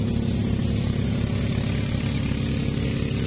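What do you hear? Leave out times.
Small engine running steadily at an even speed, loud and close, with a fast regular pulsing.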